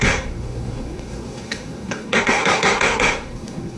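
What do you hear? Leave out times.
Stick blender knocking rapidly against the ceramic insert of a crock pot as it works thick hot-process soap paste.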